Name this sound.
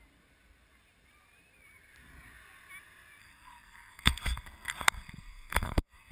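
camera handling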